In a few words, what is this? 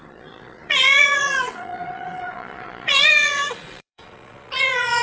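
cat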